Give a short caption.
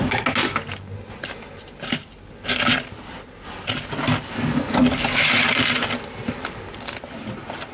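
Bearded dragon chewing a locust.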